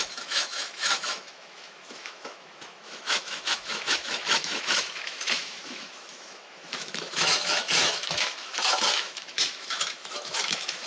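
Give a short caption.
Hand crosscut saw cutting through a tree trunk, the blade rasping through the wood in rhythmic back-and-forth strokes.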